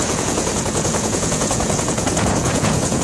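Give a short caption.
Bell UH-1 Huey helicopter hovering low and settling onto its skids, its two-bladed main rotor beating in a fast, steady chop over the running turboshaft engine.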